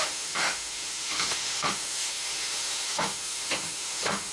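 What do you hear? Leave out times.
Sausage, corn and tomatoes sizzling steadily in a frying pan, while tongs stirring the food clack and scrape against the pan in scattered sharp clicks.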